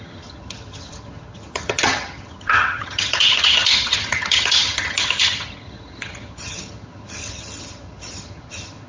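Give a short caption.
Rust-Oleum Camouflage aerosol spray paint can being shaken.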